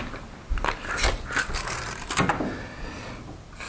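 Steel tape measure being pulled out, a faint run of clicks and rattles lasting about two seconds.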